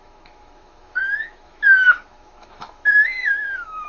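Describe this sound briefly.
Baby vocalizing.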